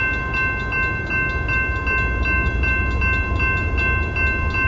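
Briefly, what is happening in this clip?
A grade-crossing warning bell rings steadily over the low rumble of an approaching diesel freight locomotive.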